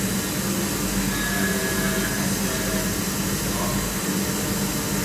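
Steady background hum with an even hiss, unchanging throughout.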